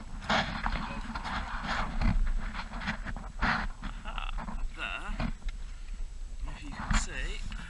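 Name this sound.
water splashing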